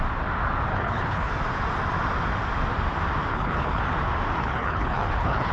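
Steady wash of city road traffic, tyre and engine noise blended together with no single vehicle standing out; a faint steady tone comes in near the end.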